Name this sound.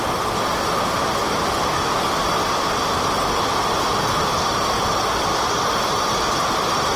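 noise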